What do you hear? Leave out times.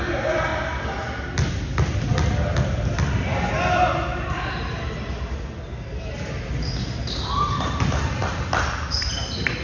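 Basketball being dribbled on a hardwood gym floor, with sharp bounces and short sneaker squeaks during play, and players and spectators calling out in a large echoing gym.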